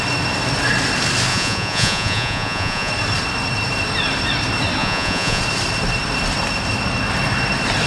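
Outdoor background: a steady low rumble with two thin, steady high-pitched whines and a few faint, short falling chirps.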